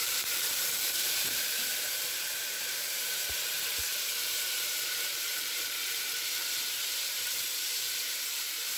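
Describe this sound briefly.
Vinegar poured into hot oil with golden fried garlic in a stainless steel pot.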